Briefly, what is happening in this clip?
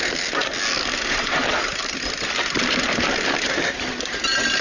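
Electric mountain bike being ridden fast down a forest trail: tyres running over dirt and roots, with constant rattling and sharp knocks from the bike over the bumps.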